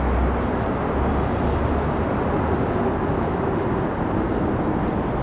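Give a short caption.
Steady drone of expressway traffic.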